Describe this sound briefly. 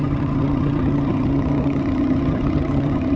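Vehicle engine running steadily while under way, a continuous drone over a low rumble of road and wind noise.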